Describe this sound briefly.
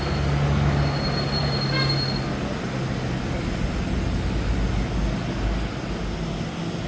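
Motor vehicle on the move: a steady low engine hum with road noise.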